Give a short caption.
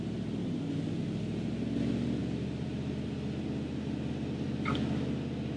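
1976 Chevy C65 log truck's engine running steadily while its hydraulic log loader works, the engine note shifting a few times under load.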